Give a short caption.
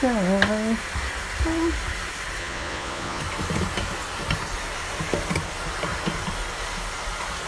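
Potato fries deep-frying in hot oil in a deep fryer basket: a steady sizzle with scattered small pops and crackles.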